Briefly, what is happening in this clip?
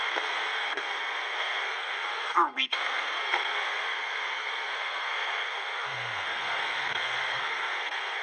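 Sony pocket AM radio used as a spirit box, its tuning swept across the AM band.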